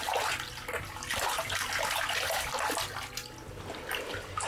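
Water splashing in an ice-fishing hole in irregular bursts as a hooked cutthroat trout thrashes at the surface and is grabbed by hand.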